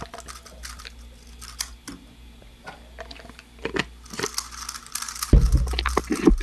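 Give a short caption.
Plastic speedcube being turned rapidly in two spells of crackly rattling.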